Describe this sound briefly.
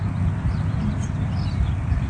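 Outdoor ambience by a pond: a steady low rumble with many faint, short, high chirps scattered through it.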